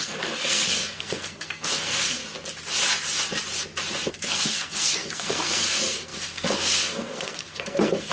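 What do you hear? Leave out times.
A gloved hand stirring and squishing wet rice pack bait (instant rice soaked with ketchup, sugar and salt) in a plastic bucket, the grains scraping against the bucket's sides and bottom in quick irregular strokes. A few louder bumps come in between.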